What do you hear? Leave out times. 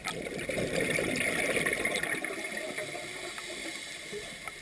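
Scuba diver's regulator breathing heard underwater.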